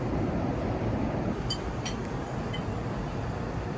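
Steady in-flight cabin noise of an airliner: the even, low rumble of engines and airflow, with a couple of faint light clicks about two seconds in.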